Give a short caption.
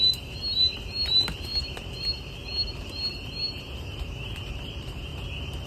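Night outdoor ambience: a steady, high-pitched insect chorus with light rain pattering.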